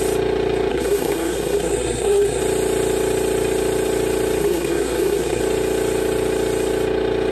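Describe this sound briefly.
Air compressor running steadily behind a spray-painting job, a constant machine drone that holds one pitch with no change in level.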